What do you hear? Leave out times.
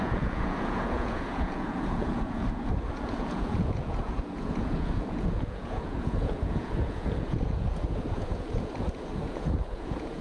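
Wind buffeting a GoPro action camera's microphone while riding a bicycle on a road: a loud, steady, gusting rumble with no distinct tones.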